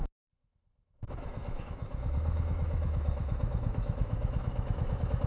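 Motorcycle engine running with even exhaust pulses as the bike is ridden slowly, with wind and road noise over it. The sound drops out for about a second near the start, then comes back.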